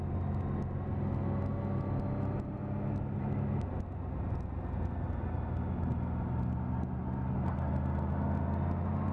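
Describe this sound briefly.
Suzuki GSX-R750's inline-four engine running at a steady cruise, heard from on board the motorcycle. Its engine note steps in pitch a few times.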